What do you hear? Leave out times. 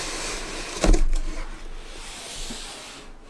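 Cardboard shipping box being opened by hand: taped cardboard flaps scraping and crackling, and the product box rubbing and sliding against the cardboard, with many small knocks.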